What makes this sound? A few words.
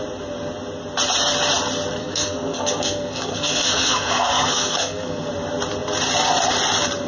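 baking paper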